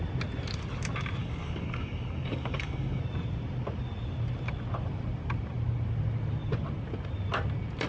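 Light plastic clicks and rattles of wiring-harness clips and a zip tie being worked loose by hand in a car's engine bay, with a few sharper snaps near the end, over a steady low hum.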